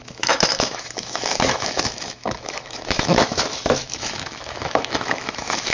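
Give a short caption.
A 2014 Topps Finest trading-card box and its wrapping being opened by hand, giving crinkling, tearing and rustling in irregular bursts with short pauses between them.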